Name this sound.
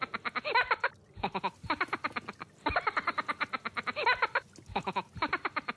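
background track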